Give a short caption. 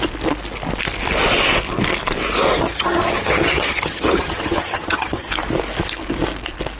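Close-miked eating of braised pork trotters: wet chewing and lip smacking with many small clicks as the sticky skin is bitten and pulled from the bone, and the crinkle of clear plastic gloves handling the meat.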